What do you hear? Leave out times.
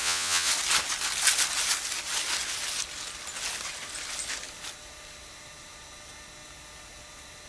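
Footsteps crunching and rustling through dry leaf litter.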